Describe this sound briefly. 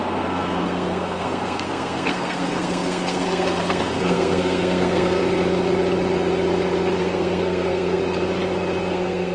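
Challenger MT765B rubber-tracked tractor's diesel engine running steadily under load while pulling an eight-furrow semi-mounted Gregoire Besson plough.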